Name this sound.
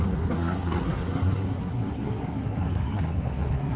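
tram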